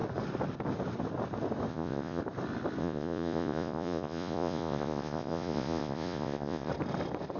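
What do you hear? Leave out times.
Wind buffeting the microphone over the steady running of a motor scooter riding in traffic on a wet road.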